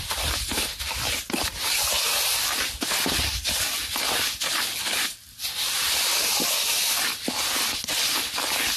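Wooden spatula stirring and scraping crumbly butter-toasted flour around a wide metal pan: a scratchy scraping with frequent light knocks of the spatula against the pan. The sound breaks off briefly near the middle and again near the end.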